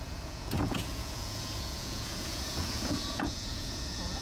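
Steady low cabin rumble of a minivan on the road, with a few short knocks, the sharpest about three and a half seconds in.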